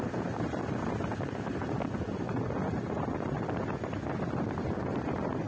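Steady noise of a car on the move, with wind buffeting the microphone.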